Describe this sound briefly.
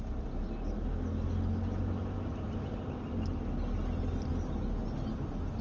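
Car running along a street, heard inside the cabin: a steady low engine and road rumble.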